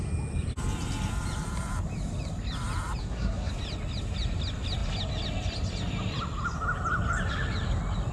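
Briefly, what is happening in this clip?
Birds chirping and calling in the open, a scatter of short high notes throughout over a low background rumble.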